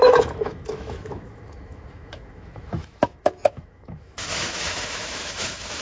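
Chopped vegetables tipped from a ceramic bowl into a metal frying pan, with a clatter just after the start and a few sharp knocks about three seconds in. From about four seconds in, a plastic bag rustles and crinkles steadily as it is emptied into the pan.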